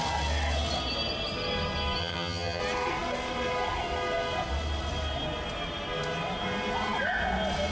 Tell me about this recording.
15.06.2008, 23:45, Turkey has won 3:2 over the Czechs, fans celebrating in the streets at night